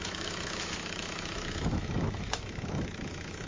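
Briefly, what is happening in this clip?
1974 Johnson 6 hp two-stroke outboard motor running steadily.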